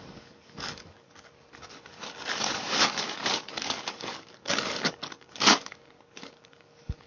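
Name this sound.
plastic bag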